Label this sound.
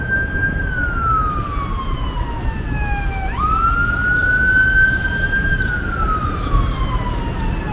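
siren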